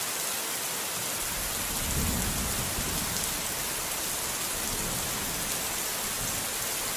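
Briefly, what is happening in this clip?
Heavy rain and rushing floodwater.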